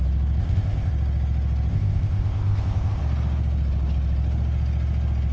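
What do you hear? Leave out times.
Land Rover Discovery's V8 engine running under load as the driver tries to pull the stuck truck off the snowy slope, testing traction with track grabbers strapped to two of the tyres.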